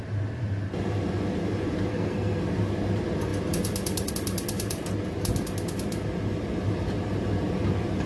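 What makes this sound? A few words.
stove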